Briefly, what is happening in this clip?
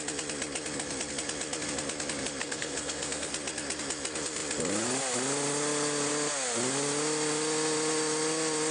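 Partner chainsaw's two-stroke engine running just after a cold start with the choke opened.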